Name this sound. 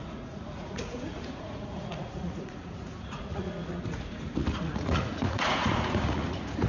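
horse hooves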